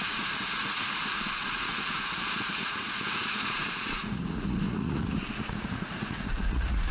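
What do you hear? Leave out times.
Red Rhino 'Nuts Please!' firework fountain burning with a steady spraying hiss.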